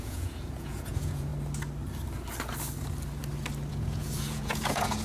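Soft paper rustling as the pages of a large hardcover picture book are handled and turned. It is faint with a few short rustles, the loudest near the end, over a low steady hum.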